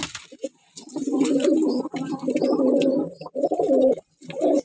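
A loft full of white low-flyer pigeons cooing, low rolling coos from several birds overlapping almost without a break, with two short pauses, about a second in and about four seconds in.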